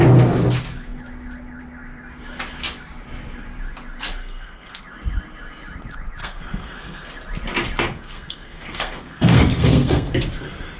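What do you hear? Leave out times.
Footsteps crunching over rubble and broken plaster on a hard floor, with scattered knocks and clicks. The louder crunches come in three bunches.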